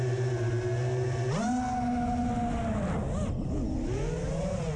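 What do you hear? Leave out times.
FPV quadcopter's brushless motors and propellers whining, picked up by the onboard camera.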